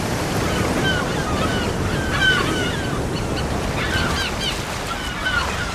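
A flock of gulls calling, many short cries overlapping, over a steady wash of sea water.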